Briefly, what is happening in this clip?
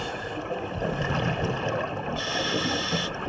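Scuba diver breathing through a regulator, heard underwater.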